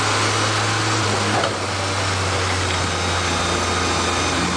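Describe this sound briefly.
Race truck engine heard from inside the cab, running at a steady pitch that slowly creeps upward.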